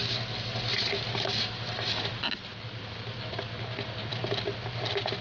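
Pet mice scurrying through wood-shaving bedding and scrabbling on a cardboard box, a scatter of short scratches and rustles, with one sharper scratch about two seconds in.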